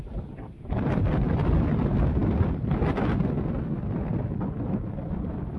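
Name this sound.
wind and surf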